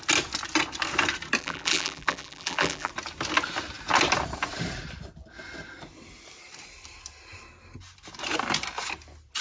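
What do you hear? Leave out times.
Irregular clicks, taps and rustles of copper cable conductors and plastic breaker parts being handled in an old consumer unit as it is stripped out.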